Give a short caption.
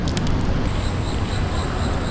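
Outdoor ambience over a steady low rumble.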